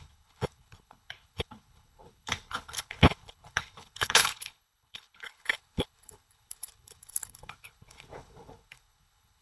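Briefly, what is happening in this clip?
Steel socket extension and Torx bit clicking and scraping against a chainsaw's chain brake spring and the saw's housing as the spring is forced onto its post. Irregular metallic clicks and light knocks.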